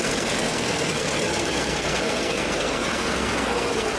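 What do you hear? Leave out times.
Kamper diesel engine of a vintage 60 kVA generator set running steadily and a little rough.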